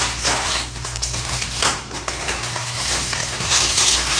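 Crinkling and rustling of strips of small plastic bags of diamond-painting resin drills being picked up and handled, in irregular bursts.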